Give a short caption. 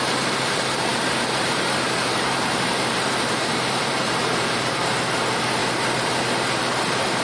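Tecnam P92 ultralight's piston engine and propeller running steadily in flight, heard inside the cockpit together with the rush of airflow.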